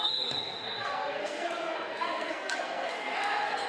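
A volleyball bouncing a couple of times on a hardwood gym floor amid the steady chatter of players and spectators in a large echoing gym. A short, high steady tone sounds near the start.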